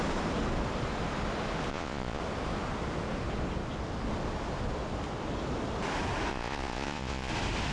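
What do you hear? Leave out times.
Small waves breaking and washing up on a sandy beach, a steady surf noise with wind rumbling on the microphone.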